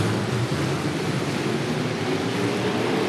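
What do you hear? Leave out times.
Demolition derby cars' engines revving hard, several at once, their pitch rising and falling again and again.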